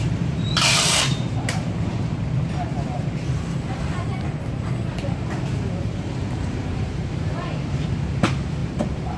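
Steady low background hum, with one short loud hiss about half a second in and a single sharp click near the end.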